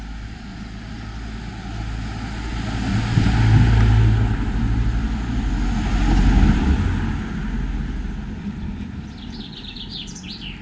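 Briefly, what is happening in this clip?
A motor vehicle passing by.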